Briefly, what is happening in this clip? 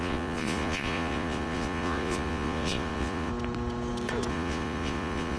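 Tennis balls struck by rackets and bouncing on a hard court during a rally.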